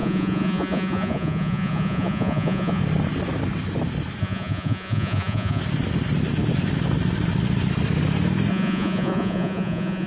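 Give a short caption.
Motorcycle engine running as the bike rides along.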